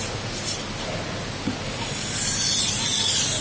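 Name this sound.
knife sharpening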